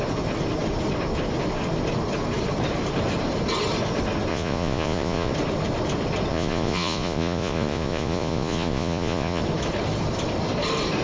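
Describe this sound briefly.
1925 Belgian steam locomotive running under way, heard from the cab: a steady rumble with irregular wheel clicks over the rail joints.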